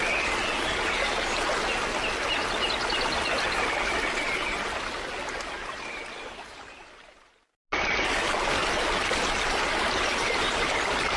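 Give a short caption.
Steady rush of flowing stream water with faint bird chirps now and then.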